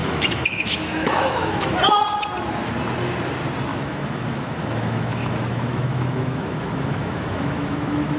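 Tennis first serve: one sharp racket-on-ball strike about half a second in, then a short voice call about two seconds later as the serve goes out as a fault, over low crowd murmur.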